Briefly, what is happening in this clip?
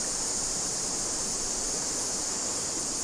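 Creek water running steadily, with a continuous high-pitched chorus of cicadas over it.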